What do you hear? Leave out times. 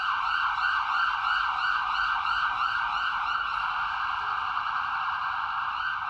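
Ambulance siren passing by.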